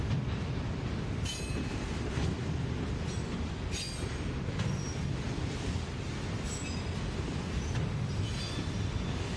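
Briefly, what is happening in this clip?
Freight train of autorack cars rolling past at close range: a steady rumble of steel wheels on rail, broken by short high-pitched wheel squeals about half a dozen times.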